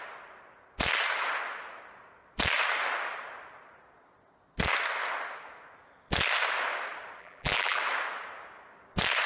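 Remington Model 597 .22 LR semi-automatic rifle fired six times at an unhurried pace, roughly one shot every one and a half seconds. Each crack fades out in a long echo.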